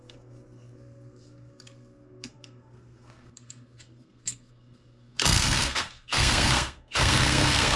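Light clinks of steel transmission gears being handled, then, past halfway, a cordless impact wrench on the end of a Subaru 5-speed manual transmission gear shaft, run in three short loud bursts.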